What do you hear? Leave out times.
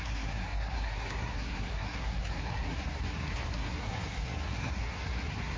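Outdoor city ambience.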